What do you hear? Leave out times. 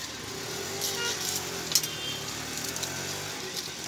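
Busy street-stall background noise: a steady low rumble with occasional clicks and kitchen clatter.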